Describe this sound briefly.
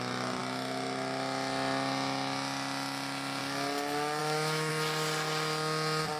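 Firesport pump engine running at high, steady revs.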